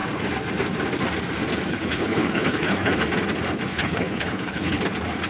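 Autec soft-touch car wash's cloth brushes slapping and rubbing over the car's roof and sunroof in a dense, rapid, steady clatter, heard from inside the cabin.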